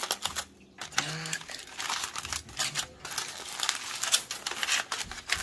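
Aluminium foil crinkling and crackling as a hand pulls open a crumpled foil wrap on a plate.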